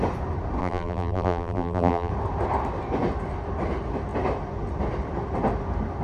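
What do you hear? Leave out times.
Passenger train running at speed, heard from inside the carriage.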